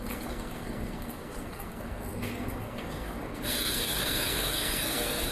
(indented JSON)
{
  "title": "Xizhi Station, New Taipei City - soundwalk",
  "date": "2012-11-04 07:05:00",
  "latitude": "25.07",
  "longitude": "121.66",
  "altitude": "15",
  "timezone": "Asia/Taipei"
}